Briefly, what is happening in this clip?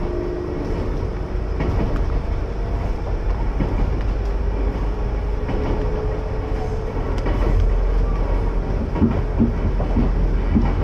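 Former Tokyu electric train car running along the Iga Railway line, heard from inside the carriage: a steady rumble with a steady tone, and wheels clacking over the rail joints.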